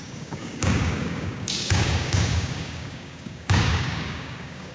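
A basketball bounced on a wooden sports-hall floor, four separate slow bounces over a few seconds, each a sharp thud that rings on in the hall's echo. The last bounce is the loudest. This is the free-throw shooter's routine before the shot.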